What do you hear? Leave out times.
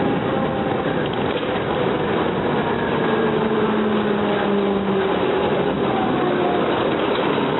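Heavy diesel truck (a DAF tractor unit pulling a silo tanker) driving at speed, heard from a microphone on top of the tank, with wind and road noise. The engine tones shift and glide in pitch as it pulls through the gears.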